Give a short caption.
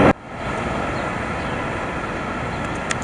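Jet engines of a departing Airbus A380 running at takeoff thrust as it climbs out close overhead.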